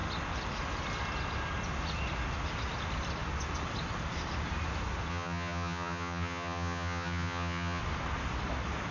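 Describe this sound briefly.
Steady low background rumble.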